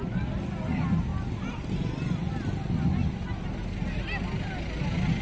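Crowd babble of many children's and adults' voices talking over one another, with motorcycle engines running underneath as a steady low rumble.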